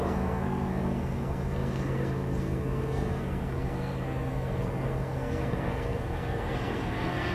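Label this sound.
aircraft engine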